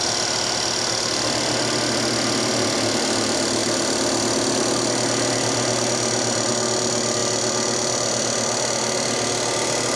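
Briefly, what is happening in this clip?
Auto-Motion Motioncat TC650E CNC wood lathe turning a baseball bat blank: the spindle and cutting head run steadily while the cutter shaves the spinning wood into chips.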